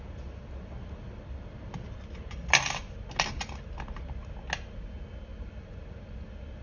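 Small metal parts of a rebuildable dripping atomizer clinking as it is handled: a quick cluster of sharp clinks about two and a half seconds in, two more just after, and a last single clink about two seconds later.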